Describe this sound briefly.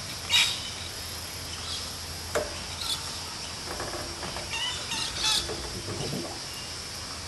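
King parrots calling.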